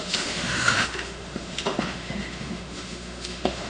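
Wooden spoon stirring a thick, sticky peanut butter and marshmallow fudge mixture in an enamelled cast-iron pot: faint soft squelching with a few light taps of the spoon against the pot.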